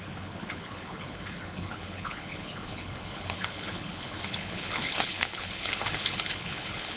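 Soaked chana dal deep-frying in hot oil inside a wire-mesh strainer. A low sizzle turns into a dense crackle about three and a half seconds in and grows louder.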